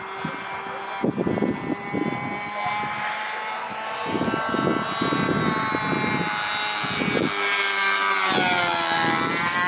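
Engine of a Challenger 40 Sport radio-controlled model airplane, a steady high whine overhead. It grows louder about seven and a half seconds in as the plane passes close, and its pitch falls as it goes by. Irregular low rumbles are heard earlier.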